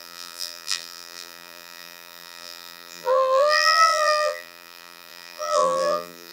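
A Siamese cat meows twice, a long call of over a second and then a shorter one, calling for its owner. A few faint clicks come before the calls.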